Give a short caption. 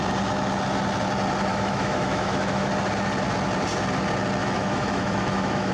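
Heavy road milling machine's diesel engine running steadily under load, heard from on its engine deck right beside the exhaust stack as the machine drives along.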